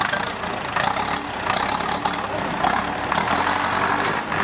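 Diesel engines of a farm tractor and an off-road 4x4 running under load as the tractor tows the stuck 4x4 out of deep mud on a chain.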